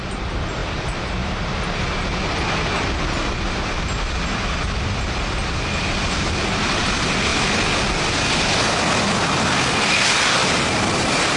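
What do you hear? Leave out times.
B-1B Lancer bomber's jet engines running at takeoff power on the runway.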